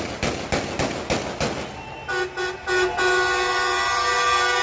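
Vehicle horn: three short toots about two seconds in, then a long held blast. Before it, evenly spaced sharp sounds come about three a second.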